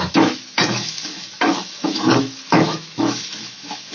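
Spatula scraping and stirring ground spices and onion-garlic paste around a kadhai, with the masala sizzling in hot oil as it is roasted. The scrapes come in quick, uneven strokes, roughly two a second.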